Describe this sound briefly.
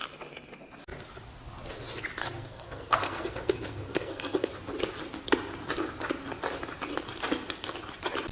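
Close-miked eating sounds of soft, saucy food: chewing, biting and lip smacking, made up of many small, irregular wet mouth clicks.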